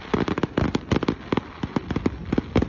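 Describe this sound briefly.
Aerial fireworks display.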